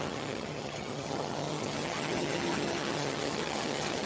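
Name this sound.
ocean waves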